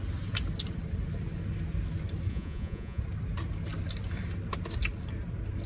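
Steady low hum inside a parked car, with scattered small clicks from pretzel chewing and handling of food and dip cups.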